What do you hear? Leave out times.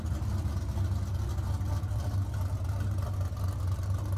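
Ford Raptor pickup's V8 engine idling steadily, a continuous low rumble.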